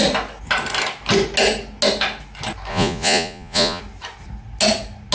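Long-handled ratchet wrench tightening the anchor-bolt nuts on a car lift column's base plate: a string of sharp metallic clicks, unevenly spaced, about two to three a second.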